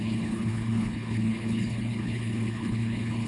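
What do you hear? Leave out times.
Personal watercraft (jet ski) engine running steadily under way, with water spray rushing off the hull.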